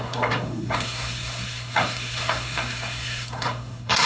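LEGO Mindstorms EV3 robot's motors and gears whirring and clicking as it drives and turns, with a louder, sharper rattle about three and a half seconds in.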